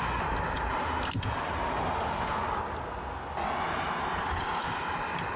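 Steady low background noise with a sharp click about one and a half seconds in and two more near the end.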